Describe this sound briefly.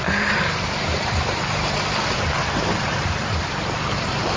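Wind rumbling on the microphone over small waves lapping in shallow water at the shore, steady throughout.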